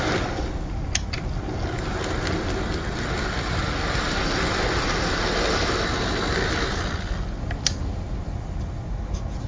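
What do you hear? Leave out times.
Märklin Z-scale Class 194 Crocodile model electric locomotive running with a freight train: the steady whirring hiss of its small motor and wheels on the track.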